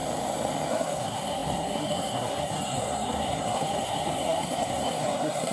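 Coleman Northstar gas lantern burning, its gas burner giving a steady, even hiss.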